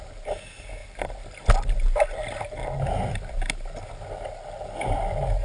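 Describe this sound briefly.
Water sloshing and splashing around a camera held at the surface, with a string of knocks and bumps on the housing.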